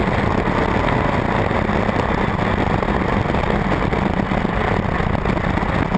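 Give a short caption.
On-board sound of a turbocharged 1200 cc four-stroke Ski-Doo drag sled.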